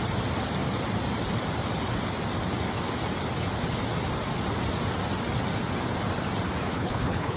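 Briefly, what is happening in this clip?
Mountain river rushing over boulders and small cascades: a steady, even roar of white water.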